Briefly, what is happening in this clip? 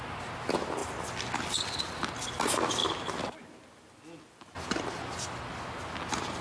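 Tennis balls struck by rackets and bouncing on a hard court in a doubles rally: a series of sharp pocks.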